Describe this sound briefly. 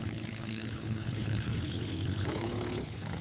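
Quad bike engines running, a steady low hum.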